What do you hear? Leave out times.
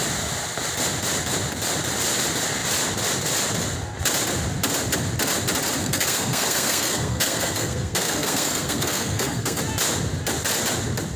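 Temple fireworks display: a dense, near-continuous barrage of firecracker and aerial-shell bangs and crackles.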